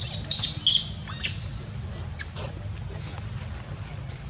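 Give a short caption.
Long-tailed macaque squealing.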